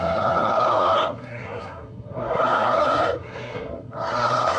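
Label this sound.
breath blowing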